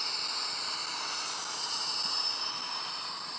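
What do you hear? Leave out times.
Hornby HM7000 DCC sound decoder playing a Class 56 diesel locomotive sound through a model's small speaker, with no deep bass.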